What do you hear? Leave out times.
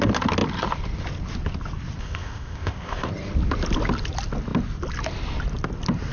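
Water sloshing and lapping against a kayak hull as it moves across open water, with scattered knocks and clicks from handling the rod and gear.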